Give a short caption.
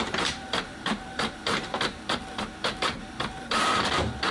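Printer running off document pages: an even rhythm of clicks over a steady motor whine, with louder stretches as the pages feed through.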